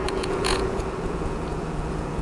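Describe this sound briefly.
Indistinct talk over a steady low hum.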